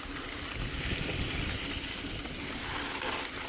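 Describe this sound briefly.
Mountain bike rolling over dirt and rocky singletrack: a continuous rumble of the tyres on the trail mixed with wind on the microphone.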